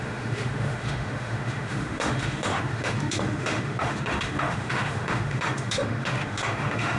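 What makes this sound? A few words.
spatula stirring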